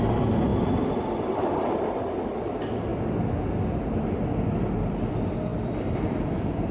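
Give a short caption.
R160B subway train with Siemens propulsion pulling out of the station: wheel-on-rail rumble and clatter with a whining tone, loud while the cars pass close.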